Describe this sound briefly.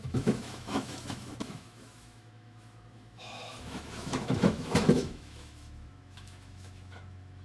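A cardboard box being opened and unpacked by hand.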